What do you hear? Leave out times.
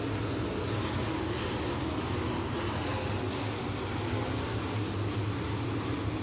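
A pack of dirt late model race cars running their V8 engines at racing speed, heard as one loud, steady, blended drone of many engines with no single car standing out.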